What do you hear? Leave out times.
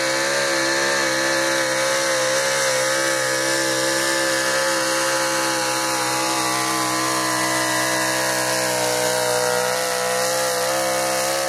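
Ford pulling pickup's engine idling.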